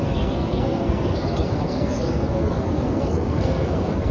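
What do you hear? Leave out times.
Steady rushing of river rapids, with birds chirping faintly now and then.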